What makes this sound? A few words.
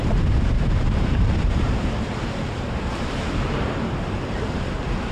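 wind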